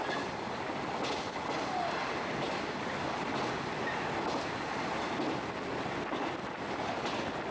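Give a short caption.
Running noise of a JR 415-series electric multiple unit heard from inside the carriage: a steady rumble of wheels on rail, with occasional clicks as the wheels pass over rail joints.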